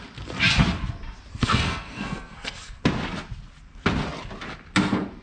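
A large rubber tractor inner tube being pulled out of the tyre and handled, giving five heavy thuds and slaps about a second apart.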